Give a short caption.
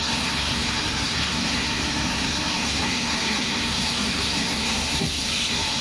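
Log bandsaw running steadily, with an even, unbroken machine hum.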